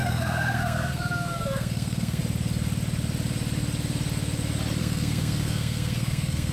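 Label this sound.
rooster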